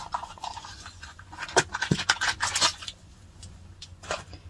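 A small product box being handled and opened by hand: a few sharp clicks and a scratchy rustle of packaging.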